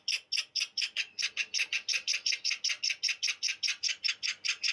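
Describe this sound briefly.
Squirrels chattering.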